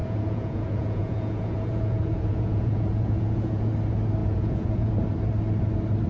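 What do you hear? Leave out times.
Inside a Scania K230UB single-deck city bus on the move: its rear-mounted five-cylinder diesel engine running steadily with a deep hum, over road and tyre noise. A faint whine comes and goes on top.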